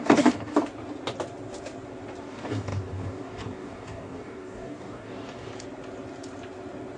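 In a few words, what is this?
clicks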